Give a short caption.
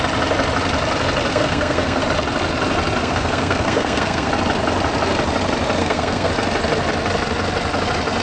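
Alfa Romeo Giulia 1300 TI's twin-cam four-cylinder engine idling steadily with the bonnet open.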